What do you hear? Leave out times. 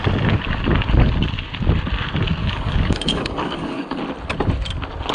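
Wind buffeting the handlebar-mounted camera's microphone over the rumble of mountain bike tyres rolling on rocky dirt singletrack and slickrock.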